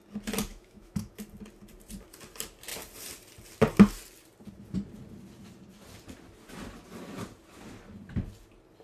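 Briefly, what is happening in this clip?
Hands opening and handling a cardboard trading card box and the rigid plastic top loaders inside it: an irregular run of taps, clicks, knocks and rustles.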